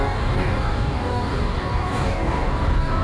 Alley, Lane, Dézhèng Street, New Taipei City - The end of the course the students
The end of the course the students leave school, Zoom H4n+ Soundman OKM II
Xindian District, New Taipei City, Taiwan, 28 June 2012